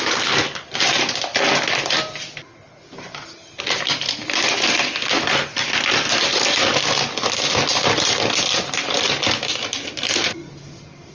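Clear zip-top plastic bag of small toiletry bottles crinkling and crackling as it is handled and rummaged, with small clicks. It comes in two spells with a short pause about two and a half seconds in, and stops about ten and a half seconds in.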